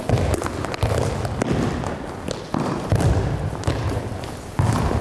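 Balls being kicked and bouncing on a hard sports-hall floor, with scattered thuds and footsteps at irregular moments over the low hum of the hall.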